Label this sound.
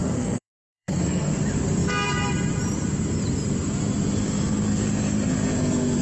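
road traffic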